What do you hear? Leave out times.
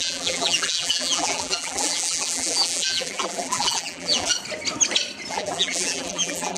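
A mixed backyard flock of birds calling and chirping, many short calls overlapping one another with some small clicks.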